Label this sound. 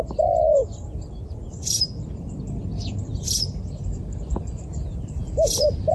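dove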